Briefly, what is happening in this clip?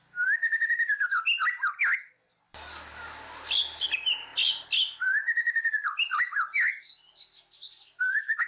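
White-rumped shama singing.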